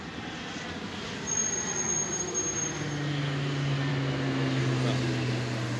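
A large airliner flying low overhead, hidden by the trees. Its jet roar builds up and peaks about three and a half to four and a half seconds in. A high whine is heard early, and low engine tones slide slowly down in pitch as it passes.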